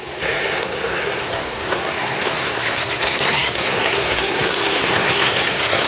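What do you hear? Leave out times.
Mountain bike tyres crunching and crackling over a stony dirt track as riders roll past, with scattered sharp clicks of stones and gravel.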